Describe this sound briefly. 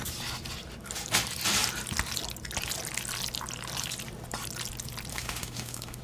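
Chopsticks mixing jjajangmyeon noodles through thick black bean sauce in a disposable paper bowl: irregular wet, sticky squelches and clicks of sauce-coated noodles being turned over.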